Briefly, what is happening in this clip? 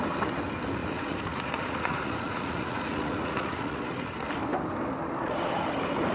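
Mountain bike rolling down a gravel flow trail, heard from a handlebar-mounted camera.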